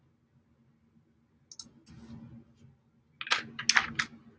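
Quick clicking at a computer: a few faint clicks about two seconds in, then a denser run of sharp clicks from about three and a half seconds in, over a faint low steady hum.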